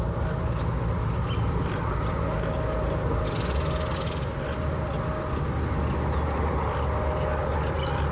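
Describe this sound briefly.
Open-field ambience: a steady low rumble, over which small birds give scattered short, high chirps.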